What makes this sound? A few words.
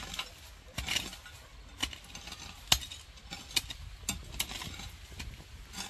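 hoe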